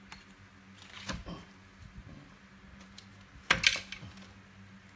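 Metal knocks and light rattles from a small Kawasaki two-stroke engine being handled and moved by hand: a knock about a second in and a louder double clunk a little past halfway, with a few small clicks.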